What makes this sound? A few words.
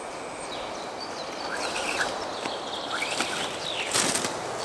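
metal sheet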